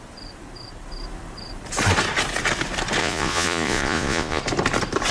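Paper rustling and crackling in someone's hands: a dense run of sharp crackles that starts about two seconds in. Before it, cricket chirps repeat steadily, a bit more than twice a second.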